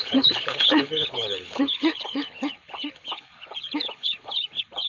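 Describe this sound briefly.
A group of ducklings peeping, a steady run of short high chirps.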